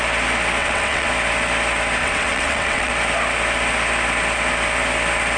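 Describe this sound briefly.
Steady low engine drone, like a vehicle idling, with a faint steady whine on top.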